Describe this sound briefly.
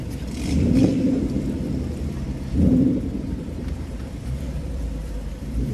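Ford Mustang engines idling with a steady low rumble.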